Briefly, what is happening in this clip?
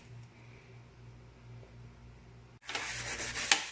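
Steel-wool scourer scrubbing a marble kitchen sink around the drain, lifting stains loosened by a soak of diluted bleach and surface cleaner.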